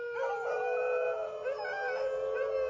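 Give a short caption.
Several husky-type dogs howling together: long held howls overlapping with shorter howls that rise and fall in pitch.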